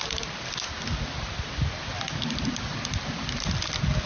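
Irregular crackles and clicks with low dull thuds, opening with a sharp rustle: footsteps and movement on dry leaf litter and stones.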